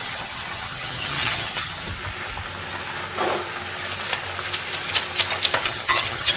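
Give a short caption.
Steady electrical hum of an induction cooktop heating a pot of stock.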